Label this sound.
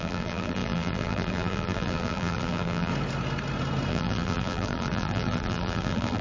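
diesel locomotive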